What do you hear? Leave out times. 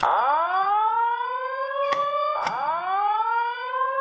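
Wheelock SafePath voice evacuation panel sounding a whoop alert tone through a Simplex speaker.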